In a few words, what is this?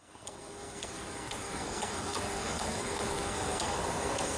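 ambience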